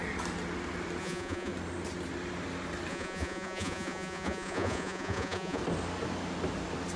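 Plastic wide-body over-fender knocking and tapping against the car's rear quarter panel as it is pressed into place, a few short sharp knocks about four and a half to five and a half seconds in, over a steady low hum.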